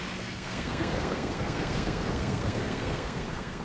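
Steady rain falling and pattering on the ground.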